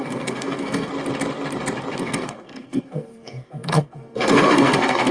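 Bernina 570 sewing machine running slowly, sewing a triple stitch: a steady run of fast needle strokes. About two and a half seconds in it stops for about two seconds, with a few light clicks, then starts up again a little louder.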